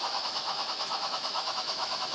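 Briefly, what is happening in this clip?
Model train running on the layout.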